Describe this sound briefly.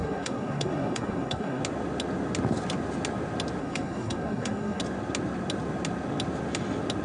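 A car idling at a stop, heard from inside the cabin.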